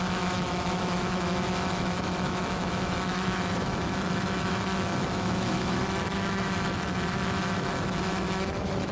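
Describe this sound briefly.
Steady motor drone.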